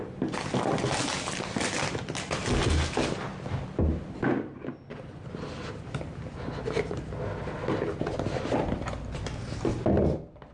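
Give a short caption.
Hands unpacking a boxed smartwatch: clear plastic wrapping crinkling and tearing, and a cardboard box rustling and scraping.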